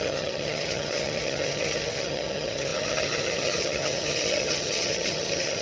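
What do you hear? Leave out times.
Dental lab handpiece running steadily with a bur grinding a metal implant bar. The high grinding hiss swells and eases several times as the bur is pressed on and lifted off the metal.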